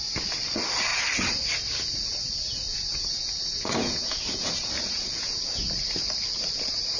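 Crickets chirring steadily in a high, even band, with a short rustle about a second in and one sharp knock about four seconds in as a curved blade is jabbed into the taped cardboard box.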